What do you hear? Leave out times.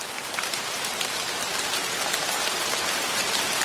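Steady rain patter.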